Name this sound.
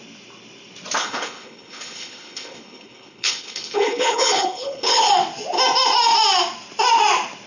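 child laughter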